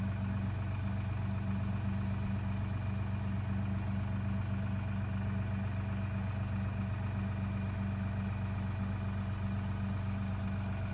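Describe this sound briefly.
LS compact tractor's diesel engine idling steadily.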